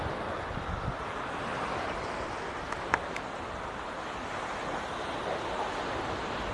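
Small Mediterranean waves washing onto a sandy beach, with wind rumbling on the microphone. A few faint clicks about two and a half seconds in.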